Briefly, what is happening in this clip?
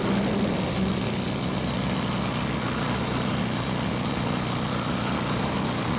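Heavy diesel construction machinery running steadily.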